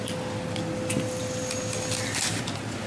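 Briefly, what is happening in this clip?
Scattered light clicks and crinkles as a plastic packaging bag and a wooden fingerboard deck are handled on a table, over a steady low hum.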